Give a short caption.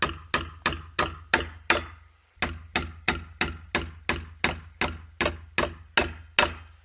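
Hammer driving nails through a steel bracket plate into a timber post.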